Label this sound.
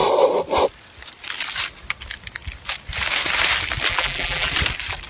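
footsteps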